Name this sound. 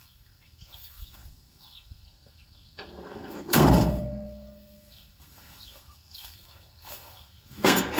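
car door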